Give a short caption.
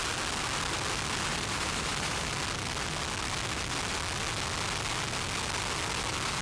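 RS-25 liquid-hydrogen, liquid-oxygen rocket engine firing in a static hot-fire test: a loud, steady rushing noise that holds an even level.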